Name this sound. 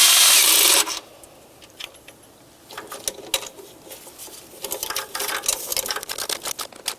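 power tool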